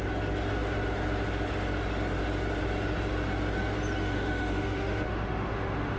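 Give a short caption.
Tractor engine running steadily under load while driving a mower, with a steady machine whine over the engine drone, heard from inside the cab. The pitch shifts slightly at a few points.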